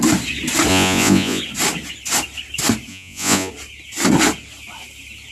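Dry chick feed grain rustling as it is scooped and tossed by hand on a heap, in about a dozen quick strokes that die down about four seconds in.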